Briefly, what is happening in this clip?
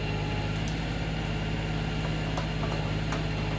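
LS XR3135 compact tractor's diesel engine running steadily while its backhoe digs out stumps and roots, with a few short knocks along the way.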